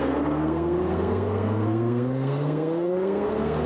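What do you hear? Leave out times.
Nissan GT-Rs accelerating hard away one after another. Each engine note climbs steeply, drops back at a quick upshift and climbs again, with the cars overlapping.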